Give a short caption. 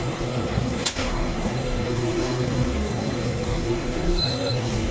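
Steady drone of bakery machinery with a thin, high, steady whine, broken by scattered clicks and knocks of work at the oven.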